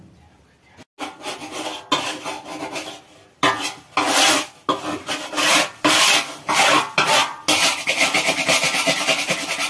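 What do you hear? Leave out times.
Hands rubbing and working flour in a large aluminium basin: a dense, rapid scratching rasp.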